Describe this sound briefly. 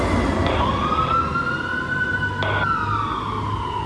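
Fire apparatus sirens wailing, several overlapping slow rise-and-fall sweeps, slowly getting quieter as the trucks drive away. A low engine rumble sits underneath.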